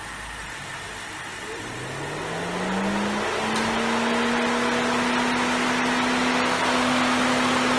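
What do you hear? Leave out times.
2007 BMW X5 4.8 idling just after start-up while its electric radiator cooling fan spins up.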